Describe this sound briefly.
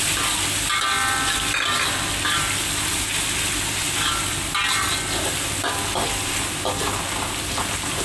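Pounded shallots and garlic sizzling in hot oil in a metal wok, being sautéed until fragrant. A metal spatula stirs them throughout, making repeated scrapes and short ringing clinks against the wok.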